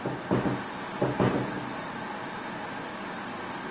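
Orange tabby cat eating from a hand, with a few short clicks and knocks in the first second and a half, then only room noise.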